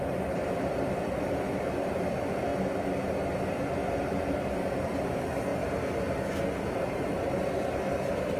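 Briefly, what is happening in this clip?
Handheld electric leaf blower blowing air into a forge, running with a steady whirring hum.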